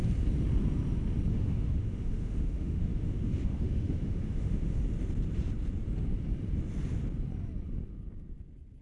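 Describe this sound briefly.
Rushing air buffeting the camera microphone in flight under a tandem paraglider: a loud, low rumble.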